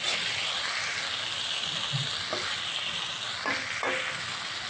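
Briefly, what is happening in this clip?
Fish pieces frying in oil and spice paste in a metal wok, sizzling steadily.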